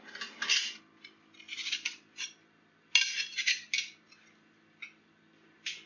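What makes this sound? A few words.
metal clatter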